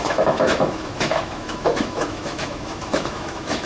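Irregular clicks, knocks and creaks, roughly one every half second to a second, from a truck rolling on small wheel dollies across concrete as it is hauled along by hand with a rope.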